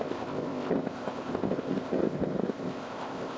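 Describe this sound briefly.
Wind buffeting the microphone: a rough, gusting noise that swells and dips unevenly.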